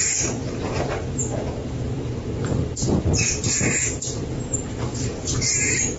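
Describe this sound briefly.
Marmoset giving short, very high-pitched chirps, repeated several times.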